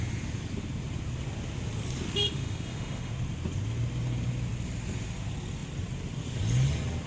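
Stop-and-go traffic in the rain: a steady hum of idling car and motorcycle engines under an even hiss of rain, with a short, high horn toot about two seconds in. Near the end a nearby engine revs up briefly.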